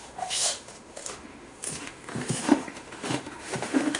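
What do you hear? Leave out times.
Hard plastic box-shaped popcorn bucket being handled: its hinged lid flaps and side door opened and moved, giving irregular plastic clicks and knocks with stretches of scraping and rubbing.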